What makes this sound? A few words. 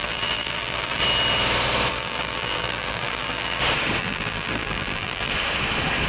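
diesel engine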